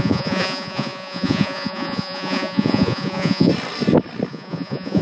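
Electric Mikado Logo XXtreme 800 RC helicopter flying overhead, its rotors and motor making a steady high whine, with wind buffeting the microphone. One sharp, loud thump about four seconds in.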